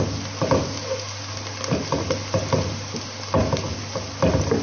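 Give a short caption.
Chopped onions sizzling in hot oil in a nonstick pot as they fry toward light browning.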